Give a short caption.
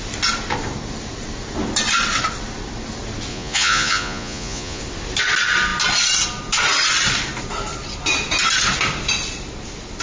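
Metal utensils clinking and scraping against a large metal pan as shredded cabbage-and-carrot filling is tossed and mixed by hand.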